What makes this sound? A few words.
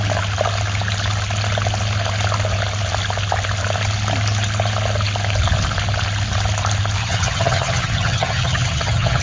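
pipe outflow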